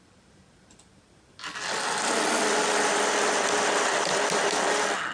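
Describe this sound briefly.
An N gauge model train running on the track.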